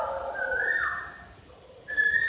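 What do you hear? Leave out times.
An animal calling over and over, faint.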